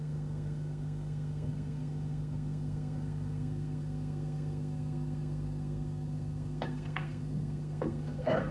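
A steady low electrical hum, with a few sharp clicks of snooker balls near the end: the cue striking the cue ball, the cue ball hitting the black, then a knock as the black drops into a pocket.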